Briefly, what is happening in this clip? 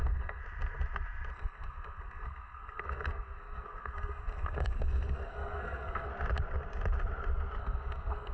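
Mountain bike ridden over a dirt and gravel trail, heard from a camera mounted on the bike or rider.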